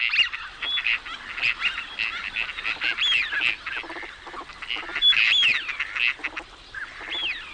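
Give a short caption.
A flock of teal calling continuously: dense, overlapping high-pitched whistles and short calls, with a few brief lulls.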